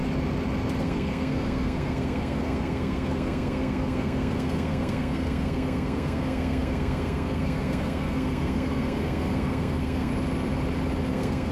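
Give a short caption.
Scania K230UB bus's diesel engine running steadily under way, heard from inside the saloon, with a dense low drone and a steady hum that holds one pitch.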